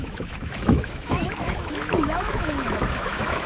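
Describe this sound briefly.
Water sloshing against a moving kayak's hull on a lake, with occasional knocks on the hull and wind rumbling on the microphone.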